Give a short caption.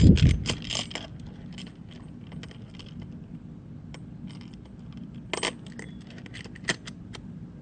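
Small metal hardware (square bolts and a quick-release bracket) clinking and rattling against an aluminium awning mounting rail as it is fitted by hand.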